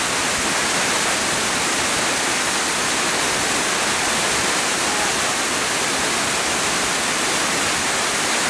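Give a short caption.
Waterfall pouring over a rock face: a steady, unbroken rush of falling water, mostly hiss with little bass.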